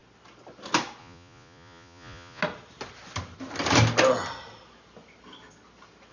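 A series of sharp knocks and clunks from things being handled in a kitchen, such as a drawer, door or dishes. The loudest clatter comes about four seconds in.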